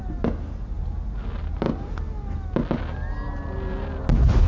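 Large Japanese spherical firework shell (warimono chrysanthemum): a few short sharp pops, then one loud boom about four seconds in as the shell bursts, with a low rumble after it.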